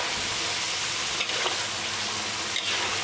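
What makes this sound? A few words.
wok stir-fry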